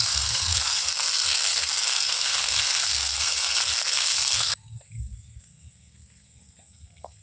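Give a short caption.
Pomfret fish sizzling as they fry in hot oil in a pan.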